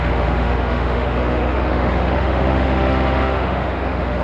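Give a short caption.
Paramotor engine and propeller running steadily in flight, an even engine drone.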